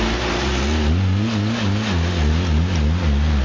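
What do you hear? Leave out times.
Off-road vehicle's engine revving hard, the revs climbing and falling.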